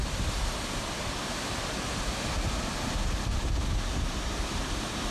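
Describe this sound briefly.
Wind buffeting the microphone in a gusting low rumble over the steady hiss of ocean surf.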